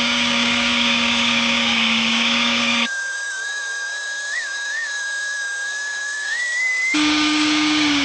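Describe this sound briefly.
Vevor BRM-35 magnetic drill's motor running under load as an annular cutter bores through half-inch steel plate: a steady hum with a whine above it, settling slightly lower in pitch as the cutter bites.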